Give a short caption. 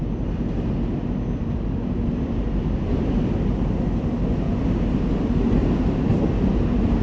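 Electric freight locomotive hauling a long train of container wagons past at close range.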